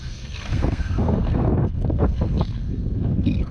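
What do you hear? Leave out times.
Gusty wind buffeting the microphone, heavy at the low end.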